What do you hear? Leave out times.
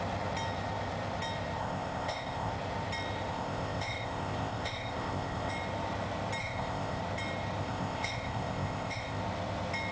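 CSX diesel locomotive hauling a coal train, its engine running with a steady low hum.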